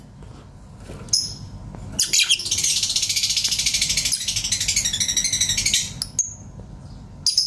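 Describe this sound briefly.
Lovebirds chirping: short, sharp high chirps scattered throughout.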